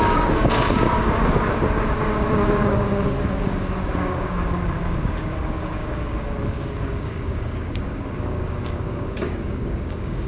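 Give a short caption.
Road traffic heard from a moving bicycle on a busy street: a steady low rumble with vehicles passing now and then, their sound sweeping in pitch as they go by.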